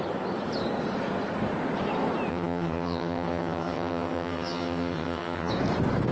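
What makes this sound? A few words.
birds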